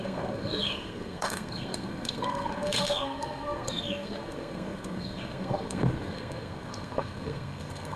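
Boiled peanut shells being cracked open by hand, a few sharp cracks, the loudest about one and two and a half seconds in. Behind them a bird repeats a short chirp falling in pitch about once a second, fading out after the first half.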